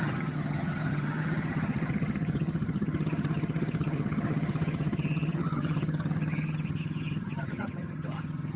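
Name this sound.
motorcycle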